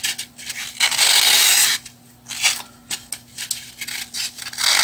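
Craft knife cutting and scraping into dry green floral foam: a crisp, scratchy rasp in uneven strokes, loudest about a second in and again near the end, with short quiet gaps between.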